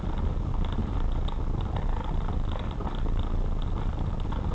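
Car driving over a cobblestone street, heard from inside the cabin: a steady low rumble of tyres and engine with light, irregular rattling.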